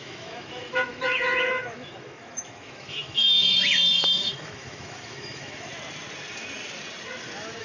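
Street traffic with vehicle horns: a short horn sounds about a second in, then a louder, higher-pitched horn blares for just over a second near the middle, over steady traffic noise.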